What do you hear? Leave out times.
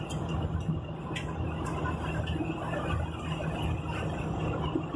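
Steady engine and road noise heard from inside a vehicle's cabin while it drives at highway speed: a continuous low rumble, with a faint steady high whine and a few light clicks.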